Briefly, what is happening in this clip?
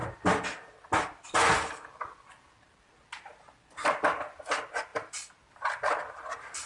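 Knocks, clatter and scraping as the plastic housing of a 1 hp Koolin split-type air-conditioner indoor unit is lifted and hooked onto its metal wall-mounting bracket.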